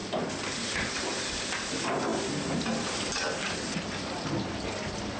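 Restaurant kitchen noise: a steady frying hiss with clinks and knocks of stainless plates and ceramic bowls being set onto serving trays.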